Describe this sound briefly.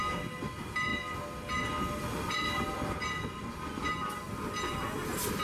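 Strasburg Rail Road No. 89, a 2-6-0 steam locomotive, chuffing as it pulls away with a train and passes close by, its exhaust beats growing louder.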